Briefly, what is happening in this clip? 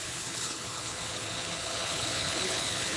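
Angle grinder running steadily with an abrasive disc grinding across a knife blade made from a steel file.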